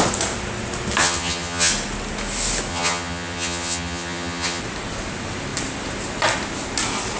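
A husky biting and pawing at a plush slipper on a tile floor: irregular clicks and short scuffs, a few sharper clicks standing out.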